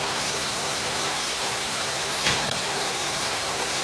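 Chunks of beef for stew sizzling steadily in a frying pan as they brown, with one light knock about two and a half seconds in.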